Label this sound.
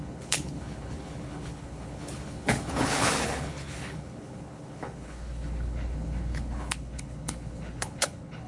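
room noise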